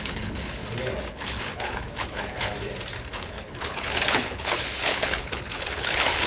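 Scissors snipping a plastic bag of coconut coir open, then the bag crinkling as the loose coir is shaken out into a polystyrene foam tray, loudest in the middle as the coir pours out.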